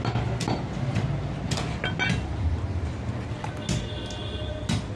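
Scattered sharp knocks and clinks of goat meat being cut and handled on a wooden chopping block and in a metal basin. One knock about four seconds in rings on briefly, like metal.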